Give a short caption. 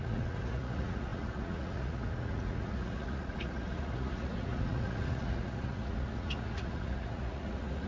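Tour boat's engine running at a steady low drone.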